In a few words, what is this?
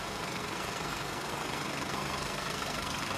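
engine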